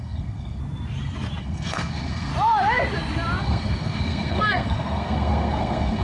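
A baseball bat strikes a pitched ball once with a single sharp crack about two seconds in. Short voice exclamations follow, over a low steady outdoor rumble.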